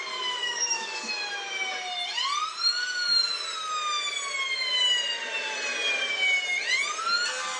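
Fire truck siren wailing through an iPad speaker: its pitch sinks slowly, sweeps back up quickly about two seconds in, sinks slowly again, and rises once more near the end.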